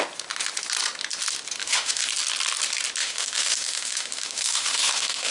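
Silver foil wrapper of a trading-card pack being torn open and crumpled by hand: a dense, irregular run of crinkling crackles.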